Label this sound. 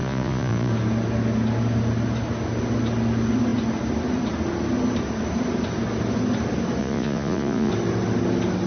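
industrial furnace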